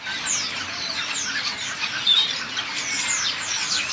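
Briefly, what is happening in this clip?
A steady high-pitched drone with a few whistled bird calls.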